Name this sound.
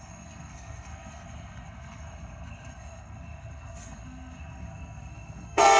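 train horn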